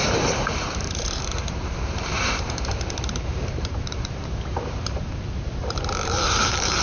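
Fishing reel clicking in quick runs as a hooked carp is played on the rod, with short rushes of hiss in between.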